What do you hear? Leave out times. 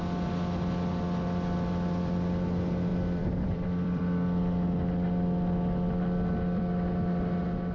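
Outboard motor of an inflatable boat running steadily at speed, one low, even engine tone with water rushing past the hull.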